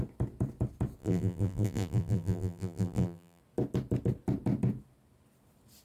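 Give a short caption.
A pen tip tapping rapidly on paper on a hard desk, stippling dots: a few scattered taps.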